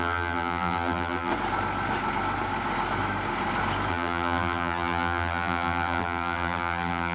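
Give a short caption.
Case six-cylinder diesel engine of a 1985 Case IH 3594 tractor running steadily at an even, idle-like speed.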